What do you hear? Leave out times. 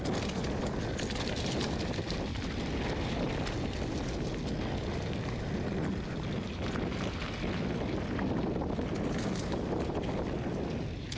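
Mountain bike riding fast down a dirt singletrack: wind buffeting the camera microphone over a steady rumble of knobby tyres on dirt.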